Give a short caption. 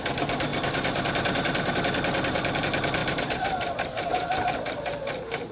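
Electric sewing machine stitching a long straight seam through quilt fabric: rapid needle clatter over a motor whine that rises and falls as the speed changes.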